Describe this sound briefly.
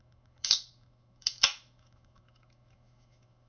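Aluminium energy-drink can being opened by its pull tab.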